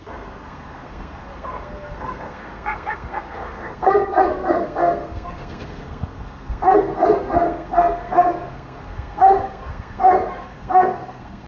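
A dog barking in runs of short barks, a first group about four seconds in and more groups after, over a faint steady background hiss; all sound cuts off suddenly just before the end.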